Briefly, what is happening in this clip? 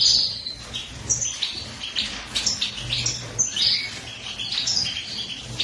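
A room of caged European goldfinches and canaries chirping and twittering continuously, many birds calling over one another.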